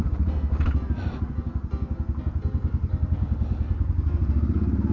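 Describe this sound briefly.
Yamaha Byson FZ16's single-cylinder engine, running a Tiger carburettor, pulling away at low speed.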